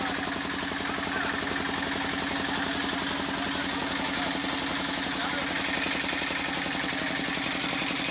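A vehicle engine running steadily with a fast, even throb, heard from inside the vehicle.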